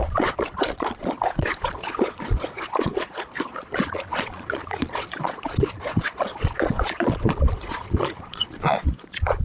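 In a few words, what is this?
water splashing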